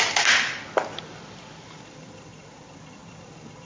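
The clearing wing nut of a Thales model A pinwheel calculator being turned to reset the result register: a quick run of mechanical clicks in the first half second and one more click about a second in.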